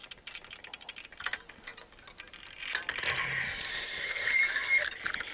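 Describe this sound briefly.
Spinning fishing reel being wound in spells, its gears whirring, broken by scattered clicks and rattles of handling the rod and line.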